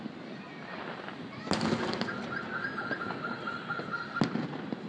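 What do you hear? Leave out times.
Aerial firework shells bursting.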